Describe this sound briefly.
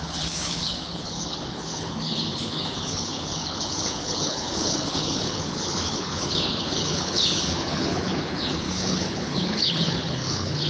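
Small birds chirping over and over in short, high calls, over a steady background hum.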